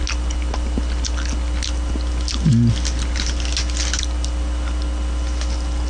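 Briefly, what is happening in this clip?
Close-miked chewing of a doughy old-style fish-and-flour sausage: scattered wet mouth clicks and smacks.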